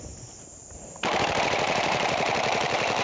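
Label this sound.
airsoft rifle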